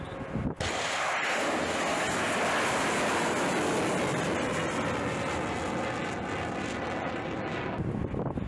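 Short-range ballistic missile launched from an M270 MLRS launcher. Its rocket motor ignites suddenly about half a second in, and a loud, steady rushing roar follows for several seconds. The roar fades near the end as the missile climbs away.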